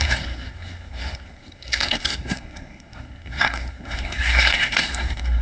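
Cows pulling and tearing at fodder: four faint bursts of rustling, with a sharp snap about four and a half seconds in.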